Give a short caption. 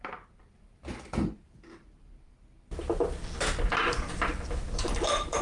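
Light clicks, taps and clinks of small metal clock parts, tools and glass being handled on a watchmaker's bench.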